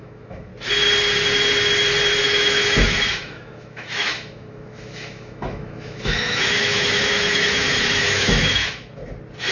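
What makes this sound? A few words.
drill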